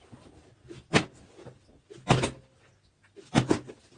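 Plastic bottles being flipped and knocking down onto a tabletop, three times about a second apart. Each landing is a quick clatter of two or three strikes as the bottle bounces.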